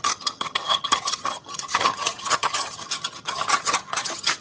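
Scissors cutting down a thin aluminium beer can: an irregular run of sharp snips and crinkles of the metal.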